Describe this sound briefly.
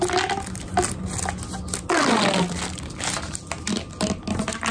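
Plastic pop tubes being stretched, bent and squeezed: dense crackling and clicking from the ribbed plastic, with several swooping pitch sweeps, mostly falling, as the tubes are pulled and pushed.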